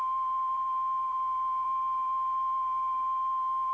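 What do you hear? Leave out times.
Television line-up test tone of the kind played with colour bars.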